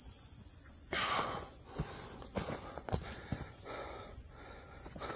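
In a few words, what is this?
insects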